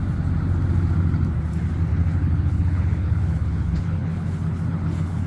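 Steady low mechanical hum, like a running engine or machine, with its deepest part dropping away about four seconds in.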